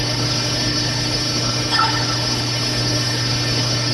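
Steady electrical mains hum, a low buzz with many overtones. A short faint tone sounds once about halfway through.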